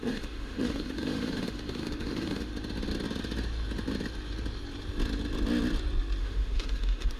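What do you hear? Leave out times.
Single-cylinder two-stroke engine of a 2008 KTM 300 EXC enduro motorcycle revving up and down with the throttle while riding, heard from the handlebars.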